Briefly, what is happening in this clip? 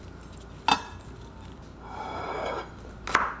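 Kitchen prep sounds: runs of sharp knife chops on a cutting board, mixed with clinks of dishes and utensils.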